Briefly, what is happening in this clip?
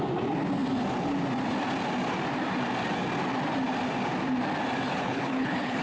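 SNCF passenger train of coaches running past close by.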